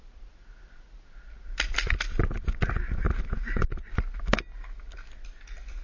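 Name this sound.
footsteps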